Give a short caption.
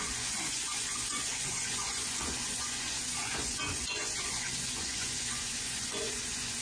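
Diced bacon sizzling steadily in a cast-iron skillet. A few sharp metallic clinks from the small steel prep cups and utensils cut in.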